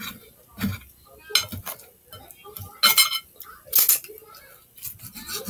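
Knife sawing through a cheese steak sub roll on a plate, in a series of short strokes, the loudest about three and a half seconds in.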